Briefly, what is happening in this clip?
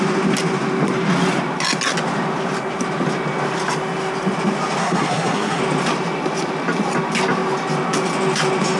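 Steel brick trowel scraping and cutting mortar on a spot board and against bricks, in scattered strokes with occasional sharp knocks, over a steady background hum.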